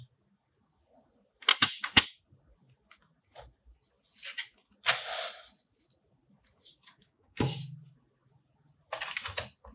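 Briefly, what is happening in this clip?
Paper leaflets and a plastic blister package rustling and crinkling in short, irregular bursts as they are handled and unfolded, with a couple of soft knocks on the table.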